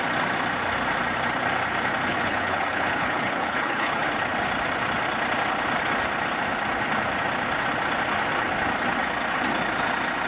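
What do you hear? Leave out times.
Heavy-duty tow truck's diesel engine idling steadily.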